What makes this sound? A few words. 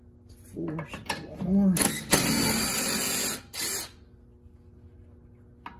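impact wrench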